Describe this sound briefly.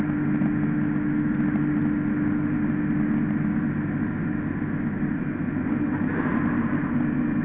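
PVS 125 H micro-cut emulsifier, a 15 kW fine-grinding machine, running with a steady, constant low hum while it processes hollandaise sauce and discharges it through its outlet pipe.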